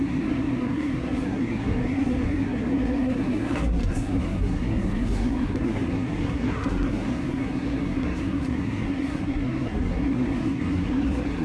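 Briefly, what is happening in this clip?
Cat 320 hydraulic excavator working, heard from inside the cab: a steady engine drone with a hydraulic whine that comes and goes as the boom and bucket move.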